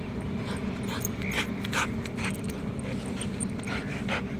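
Black German Shepherd puppies at play, giving a string of short, sharp high squeaks between about one and four and a half seconds in, over a steady low hum.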